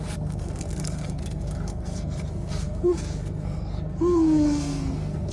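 A woman's short wordless 'mm' sounds while eating a cheese-filled hotteok, with one longer, falling 'mmm' about four seconds in. Under them is a steady low hum inside the car.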